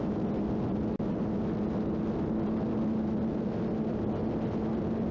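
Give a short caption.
2020 Suzuki Hayabusa's inline-four engine running at steady highway cruising speed, its note drifting slightly up and down, with wind rushing over the microphone.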